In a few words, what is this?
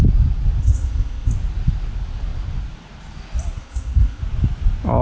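wind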